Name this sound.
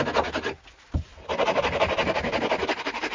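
file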